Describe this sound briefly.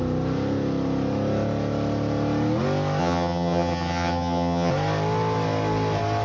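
Formula Offroad unlimited-class buggy's engine, heard from the cockpit, revving hard with its pitch climbing and falling as the throttle is worked.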